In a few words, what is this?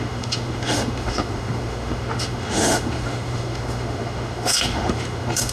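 noodle slurping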